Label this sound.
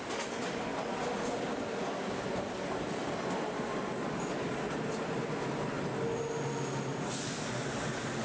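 subway train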